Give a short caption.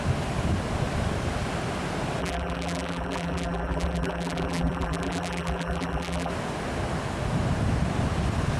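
Ocean surf breaking in a steady wash.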